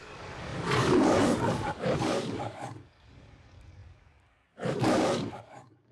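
The Metro-Goldwyn-Mayer logo lion roaring: a long roar about half a second in, then a shorter second roar a few seconds later.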